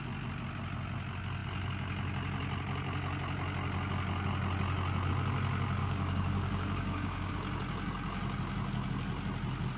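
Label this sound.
diesel engine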